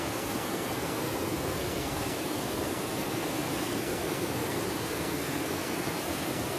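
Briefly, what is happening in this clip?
Waterfall pouring onto rocks: a steady rushing hiss that does not change or break.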